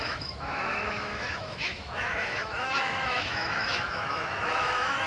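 A roosting colony of white egrets calling: a dense, continuous din of many overlapping calls. Short runs of a quick, repeated high note come through now and then.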